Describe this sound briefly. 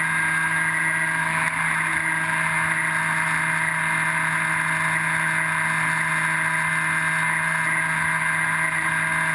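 Electric motor and propeller of a Skywalker V3 FPV wing running at steady cruise throttle, heard from the airframe itself. It is a loud, constant whine that holds one pitch throughout, over a light rush of air.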